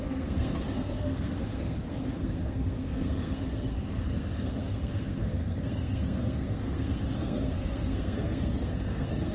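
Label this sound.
freight train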